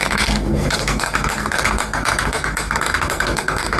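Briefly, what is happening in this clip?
Aerosol spray can being shaken between bursts, the mixing ball inside rattling in quick, irregular clicks.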